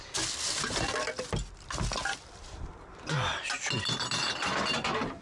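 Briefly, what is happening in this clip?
Rubbish being rummaged through in a wheelie bin: plastic bags rustling, and aluminium cans and glass bottles knocking and clinking in many short, irregular clatters.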